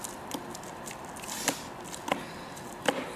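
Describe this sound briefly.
Ballet slippers stepping and stamping on a plywood platform coated in wet drywall mud. About fifteen irregular sharp knocks and slaps, in clusters, over a steady background hum.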